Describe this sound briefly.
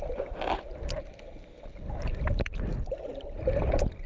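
Sea water splashing, sloshing and gurgling around a GoPro held in the water, in irregular bursts, with swimmers kicking close by.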